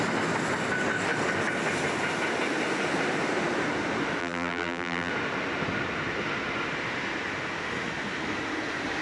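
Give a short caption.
Steam-hauled train of passenger coaches passing on the tracks.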